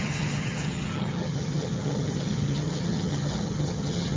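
1956 Ford pickup's engine running loud and steady, with a rapid crackle through the exhaust.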